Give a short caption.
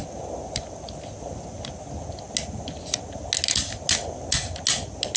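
Plastic LEGO Technic parts being handled and pressed together.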